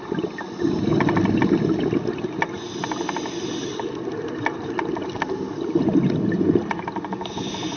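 Scuba regulator breathing underwater: a low rushing stream of exhaled bubbles, then the high hiss of an inhalation, twice over, with light clicking and crackling throughout.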